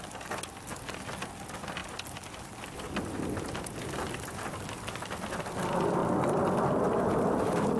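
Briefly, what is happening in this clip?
Steady heavy rain through a thunderstorm.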